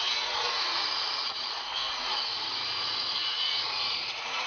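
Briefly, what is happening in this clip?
Angle grinder with a cut-off wheel cutting through a rusty steel boat-trailer beam.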